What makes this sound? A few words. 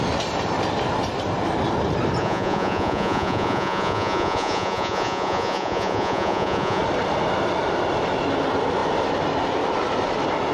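freight train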